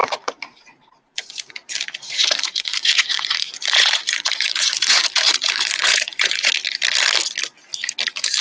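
Foil wrapper of a Panini Mosaic basketball card pack being torn open and crinkled by hand, a dense crackle of foil that starts about one and a half seconds in after a few light taps of the pack being taken out.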